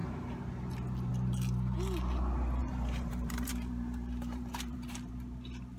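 Close-up biting and chewing of a fried chicken strip, with scattered crisp crunches, over a steady low hum.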